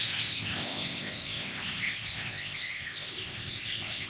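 Many caged small birds, budgerigars among them, chirping together in a continuous mass of overlapping short calls.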